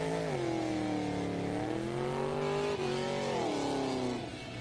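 Pontiac GTO's V8 engine revving hard during a burnout, its rear tyres spinning in thick smoke. The pitch climbs and drops several times, then the engine note falls away and quietens near the end.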